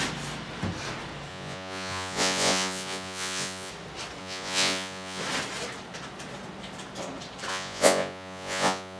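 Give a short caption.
Cardboard being handled: box flaps and loose sheets rustling and scraping.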